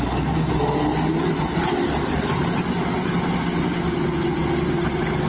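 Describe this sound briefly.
Diesel engine of a Hitachi hydraulic excavator running under load, its pitch rising and falling as it digs, swings and dumps soil into a dump truck, with scattered knocks of soil and stones landing in the truck's steel bed.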